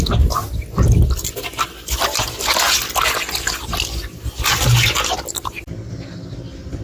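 Live fish flapping and splashing in a little water in an aluminium basin as a hand handles them: irregular wet splashes and crackles, with one louder thump about four and a half seconds in. The sounds stop about five and a half seconds in, leaving only a faint steady background.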